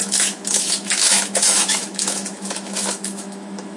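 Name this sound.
trading cards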